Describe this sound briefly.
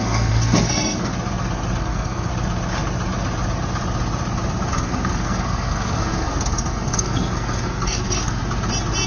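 Diesel engines running steadily: a Mahindra 555 DI tractor idling alongside a working JCB backhoe loader.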